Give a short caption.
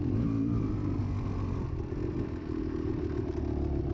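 Kawasaki KX250XC two-stroke dirt bike engine revving up and down as the throttle is worked on the trail.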